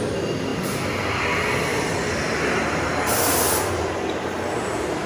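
Test Track ride vehicle rolling along its track, a steady rumble, with a short hiss about three seconds in.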